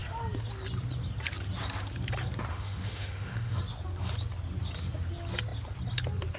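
Rural outdoor background with a few short scattered bird calls over a steady low hum, and light clicks and rustles from handling food on a banana leaf.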